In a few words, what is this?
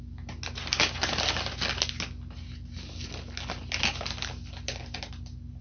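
plastic bag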